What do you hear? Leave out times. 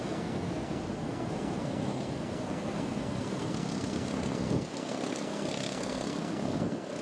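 Strong storm wind buffeting the microphone: a steady low rumble over a hiss of surf.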